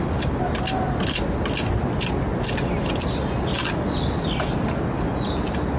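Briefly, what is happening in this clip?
A trowel scraping wet plaster out of a small bucket and spreading it on a rough concrete-block wall: scattered light scrapes and clicks at an uneven pace.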